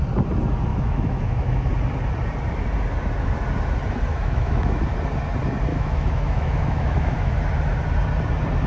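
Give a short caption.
Cars driving along the road: a steady low rumble of road and wind noise heard from inside a moving car.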